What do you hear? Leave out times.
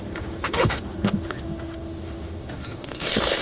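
Spinning reel being cranked against a hooked fish, giving three short, high-pitched mechanical whirs, over a steady low hum.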